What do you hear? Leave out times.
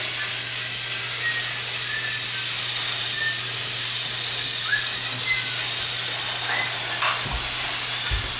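Battery-powered toy trains running on plastic track: a steady whirr of small motors with scattered clicks.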